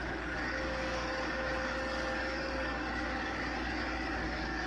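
Farm tractor engine running steadily, heard from the driver's seat.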